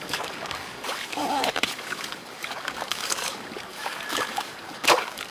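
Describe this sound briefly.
Splashing and sloshing in a shallow ditch of running water as weeds and mud are hacked and pulled out of it with a hand tool and by hand: a string of sharp, irregular splashes over a steady run of water.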